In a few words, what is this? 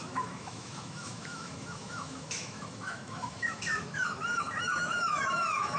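puppy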